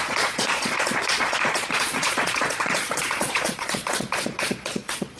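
Applause for a finished skating program, with the individual hand claps distinct. It thins out and fades, stopping at the very end.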